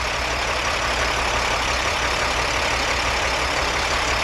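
Vactor sewer vacuum truck's engine running steadily at idle while the hydraulic boom is extended, a constant low hum with a hiss above it.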